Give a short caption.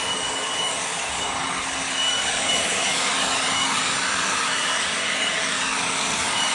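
Cordless leaf blower running steadily, a rush of air with a whine through it, blasting leaves and mulch across the ground.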